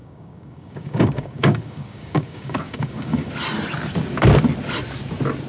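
Car door opening with two sharp clicks, then rustling as someone climbs into the passenger seat, and the door shut with a thud about four seconds in.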